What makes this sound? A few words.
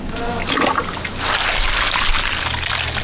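pouring liquid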